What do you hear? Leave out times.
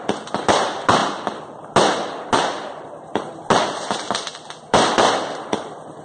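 Temple-festival fireworks display.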